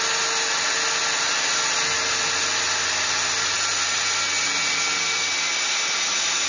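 DeWalt FlexVolt 60V brushless cordless circular saw running at full speed while crosscutting a 2x4 along a speed square: a steady, loud whine. Near the end the trigger is released and the blade winds down in pitch, stopping within about half a second.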